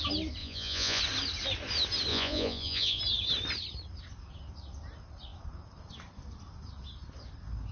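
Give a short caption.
Chickens clucking.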